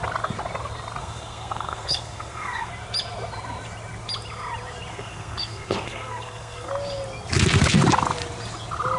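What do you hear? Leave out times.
Wild turkey toms gobbling.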